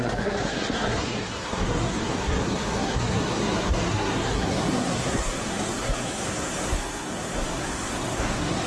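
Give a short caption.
Chatooga River white water rushing down cascades over granite bedrock, a loud steady roar, with wind buffeting the microphone in low gusts.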